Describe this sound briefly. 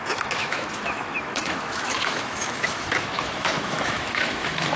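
Skatepark sounds: wheels rolling on concrete, with scattered sharp clacks and knocks, about half a dozen of them.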